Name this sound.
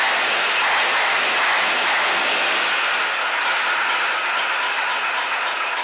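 truck engine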